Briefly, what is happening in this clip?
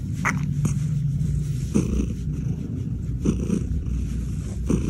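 Domestic cat purring steadily.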